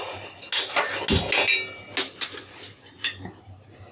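Iron tawa clanking against a gas stove burner as it is set in place: several sharp metal knocks, the heaviest a little over a second in.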